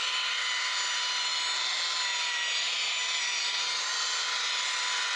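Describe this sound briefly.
Electric rotary polisher running steadily at about 1400 rpm, a high motor whine, while its pad cuts compound into wet-sanded car paint.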